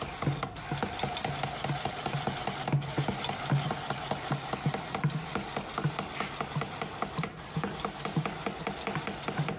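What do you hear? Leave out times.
Friction feeder running, its belts pulling special-shaped paper cards off the stack one after another: a rapid, even run of clicks over the machine's steady running sound.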